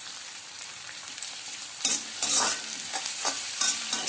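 Sliced onions sizzling in hot oil in an iron kadhai over a high flame. A metal spatula scrapes and knocks against the pan as they are stirred, quieter at first and with a run of sharp strokes from about two seconds in.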